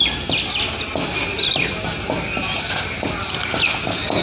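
Felt-tip marker writing on a whiteboard: faint, short strokes and taps as each letter is drawn, with small birds chirping in the background.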